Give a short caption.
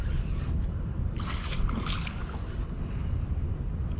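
Steady wind noise on the microphone over a boat on choppy water, with three short splashes of water sloshing against the hull.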